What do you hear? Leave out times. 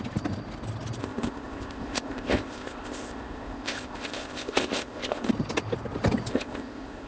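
Objects handled in and around a suitcase.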